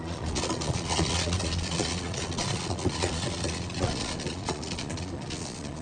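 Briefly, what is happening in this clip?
Tram-train rolling past close by and pulling away.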